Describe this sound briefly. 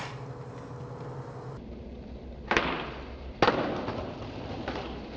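Skateboard wheels rolling on concrete.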